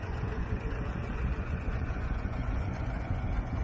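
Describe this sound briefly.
An engine running steadily, a constant low rumble with no change in speed.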